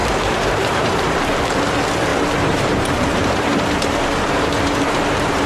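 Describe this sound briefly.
Steady rain noise with scattered sharp droplet ticks, over a faint held low tone.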